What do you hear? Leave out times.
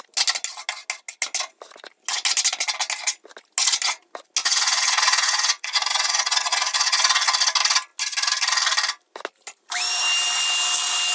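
Wire brush scrubbing rust and caked-on grime off the rusty metal floor of a gas grill's firebox, in quick repeated strokes with short breaks between them.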